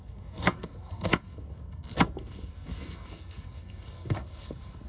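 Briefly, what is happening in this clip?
Chef's knife chopping celeriac on a wooden cutting board.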